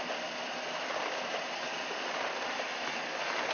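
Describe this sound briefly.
Semi-automatic chain-fed rotary die-cutter with a vibrating waste-stripper, cutting corrugated carton board: a loud, steady mechanical clatter with a faint regular pulse.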